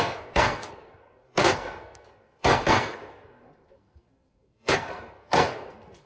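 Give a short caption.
Semi-automatic gunfire from a handgun and a rifle: about fourteen sharp shots, irregularly spaced.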